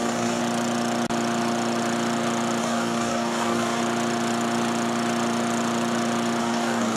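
Craftsman 4.5 hp push mower's single-cylinder engine running steadily at speed, then dropping in pitch as it slows near the end. It runs well, a good runner.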